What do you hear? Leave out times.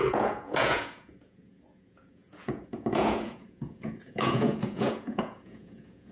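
Lengths of PVC pipe handled and set down on a wooden workbench: three bursts of knocks and scrapes.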